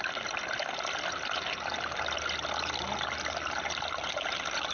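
A small winter stream trickling between rocks, a steady rush of water with many quick little splashes and drips.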